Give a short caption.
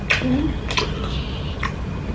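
Close-miked chewing of an Italian sub sandwich: moist mouth clicks and smacks scattered throughout.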